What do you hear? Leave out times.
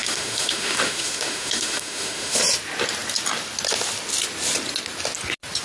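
Wood campfire crackling and popping in irregular sharp clicks.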